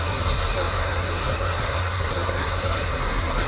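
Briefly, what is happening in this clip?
Rotax 912ULS four-cylinder engine of a Powrachute Airwolf powered parachute running steadily in flight, heard from the cart.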